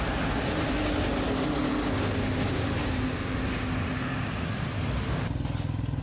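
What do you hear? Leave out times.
A motor vehicle engine runs steadily under a loud rush of wind or road noise.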